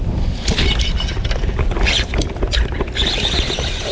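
Wind rumbling low on the microphone, with a scatter of short sharp clicks and ticks starting about a second in.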